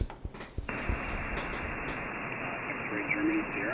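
Shortwave receiver audio on 40-meter single sideband: a few soft clicks, then steady band hiss comes in about a second in, with a faint, weak voice of a distant station heard under the noise near the end.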